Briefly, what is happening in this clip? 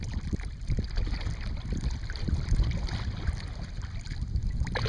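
Wind buffeting the deck-mounted microphone over the splash of wooden Greenland paddle strokes in choppy water beside a sea kayak.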